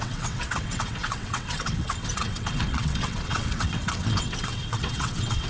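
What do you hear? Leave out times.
A horse's hooves clip-clopping steadily on a paved road as it pulls a tonga, a two-wheeled horse cart, over a low rumble.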